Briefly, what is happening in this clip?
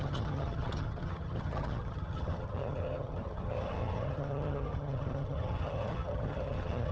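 Race car engine heard from inside the cabin at racing speed.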